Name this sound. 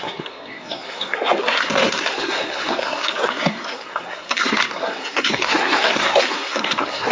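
rowboat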